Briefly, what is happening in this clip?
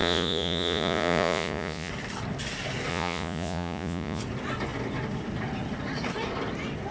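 Electric sugar cane juice press running, its steel rollers crushing a cane stalk fed through it.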